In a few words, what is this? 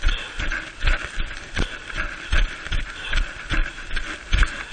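footsteps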